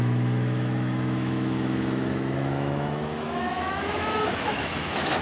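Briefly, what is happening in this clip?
Vintage cars driving past one after another, their engines running under load with the engine note rising and falling as they accelerate away.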